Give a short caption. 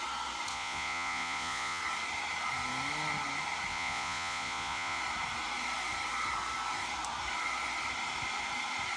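Handheld electric hair dryer running steadily, blowing air over a towel-wrapped kitten: a constant rushing hiss with a steady high whine.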